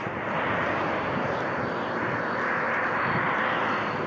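Steady, loud rushing noise.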